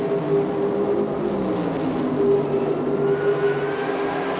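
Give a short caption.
Nitro Funny Car engines running down a drag strip on an old race broadcast.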